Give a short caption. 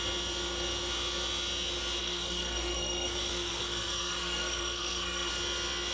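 Table saw ripping thin cedar strips from a board: the blade cuts steadily through the wood over the steady hum of the running machines.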